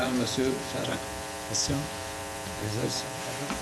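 Steady electrical mains hum with many even overtones, under faint murmured voices.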